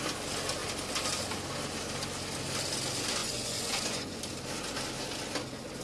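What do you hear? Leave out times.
Tractor engine running steadily, driving a tractor-mounted mulcher through its PTO shaft, with scattered sharp crackles and ticks of twigs and woody debris being chewed up.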